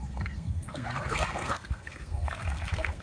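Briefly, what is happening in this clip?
Shallow muddy water sloshing and splashing as bare feet wade and hands grope through the mud, in repeated short splashes over a low steady rumble.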